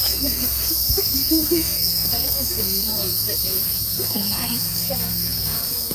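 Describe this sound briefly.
A steady insect chorus: a continuous high-pitched buzz that holds unbroken throughout.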